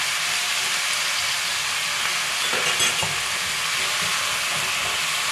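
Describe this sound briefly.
Minced pork and garlic sizzling in oil in a wok, with a steady frying hiss, while a silicone spatula stirs and scrapes the mixture.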